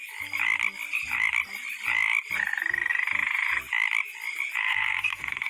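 Frog croaking: a run of short pulsed calls, with one longer rattling trill about two and a half seconds in. Low thumps recur underneath.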